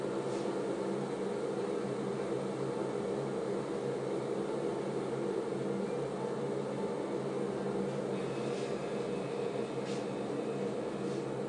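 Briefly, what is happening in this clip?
A kitchen appliance's fan motor running with a steady hum, with a few light clicks from small items being handled.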